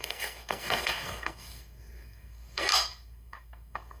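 Clicks and knocks of a plastic toy blaster being handled and swung, with one sharp, louder burst about three seconds in, followed by a quick run of short clicks.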